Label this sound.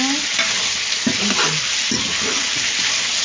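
frying chicken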